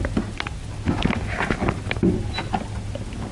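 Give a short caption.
Cat's paws and claws scratching and tapping on a cardboard box as it digs into a hole in the lid: irregular, quick scrapes and taps.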